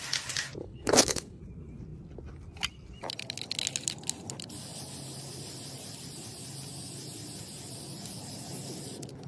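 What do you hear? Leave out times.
Aerosol spray paint cans hissing in repeated bursts, with pauses between them. There are also a couple of sharp knocks, the loudest sounds.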